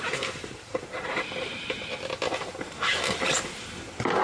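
Items and packaging being handled on a desk: light rustling, taps and scrapes, with a short, louder rustle about four seconds in.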